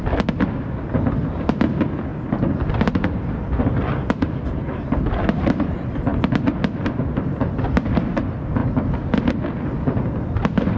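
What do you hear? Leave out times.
Aerial fireworks display: many shells bursting in quick succession, making a continuous loud rumble with dense sharp cracks throughout.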